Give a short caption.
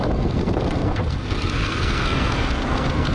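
Steady wind rush on the microphone of a moving motorcycle, with the bike's running engine and road noise underneath.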